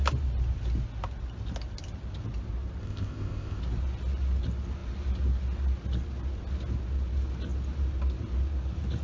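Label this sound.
rain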